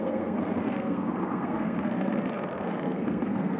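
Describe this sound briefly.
Avro Vulcan XH558's four Rolls-Royce Olympus turbojets: a loud, steady jet noise as the delta-wing bomber flies past overhead.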